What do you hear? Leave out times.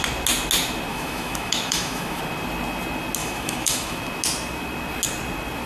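Small metal parts clicking against each other as a miniature R188 ball bearing is handled and fitted onto a bolt with a spacer and nut. About ten short, sharp clicks come in irregular groups.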